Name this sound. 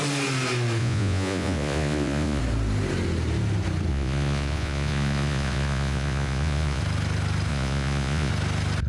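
engine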